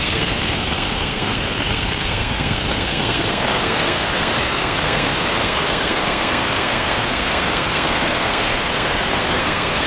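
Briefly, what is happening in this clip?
Stationary diesel engine running steadily under load, belt-driving a coffee huller, with dried coffee rattling and hissing through the machine in a dense, even din and a steady high whine on top.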